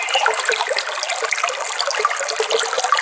Podmelec, Most na Soči, Slovenia - Simple Valley Stream Water Sounds and Bird Singing
Field recording in the valley of pure stream water sounds and bird singing.
Slovenija, 17 July 2016, ~11:00